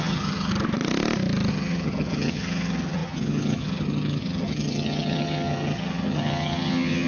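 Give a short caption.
Tillotson 212 single-cylinder four-stroke engine, with a Fire 265 cam and racing muffler, in a Coleman CT200U-EX mini bike, running loud and being revved up and down repeatedly.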